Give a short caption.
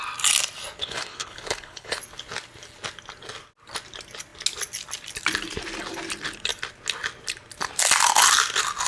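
Crisp pani puri (golgappa) shells cracking and being crunched and chewed in the mouth.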